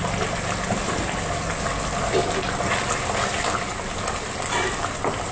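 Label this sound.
cooking pan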